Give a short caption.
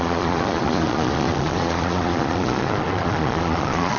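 Go-kart engine running hard at race pace, its pitch rising along the straights and dipping as the revs drop for corners, several times over, under steady engine and road noise.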